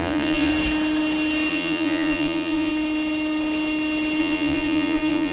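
Car horn sounding as one steady, unbroken tone over a loud rushing hiss just after a head-on collision, cutting off suddenly near the end.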